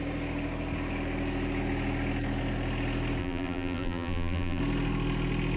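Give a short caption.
John Deere compact tractor's diesel engine idling steadily, growing a little louder.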